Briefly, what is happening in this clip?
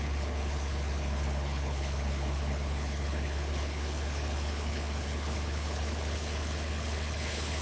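Large vertical band sawmill running with a steady, loud low drone as its blade cuts through a giant log fed on the carriage.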